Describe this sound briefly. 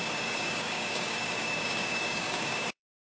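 Steady hiss of steam venting from a stovetop pressure canner.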